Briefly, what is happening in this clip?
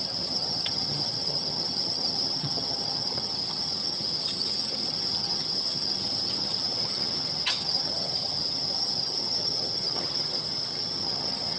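Crickets trilling in a steady, high-pitched chorus, with a single sharp click late on.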